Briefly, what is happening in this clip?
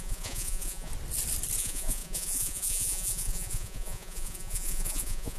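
A munchkin kitten's small paws padding and catching on a plush fleece blanket.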